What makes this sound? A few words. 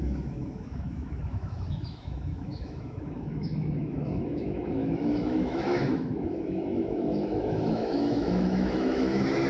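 vehicle engine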